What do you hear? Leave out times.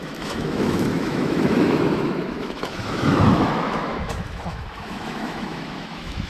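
Small waves washing onto a pebble beach.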